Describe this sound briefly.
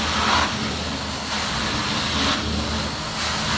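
Carpet cleaning extraction wand drawn over carpet in repeated strokes.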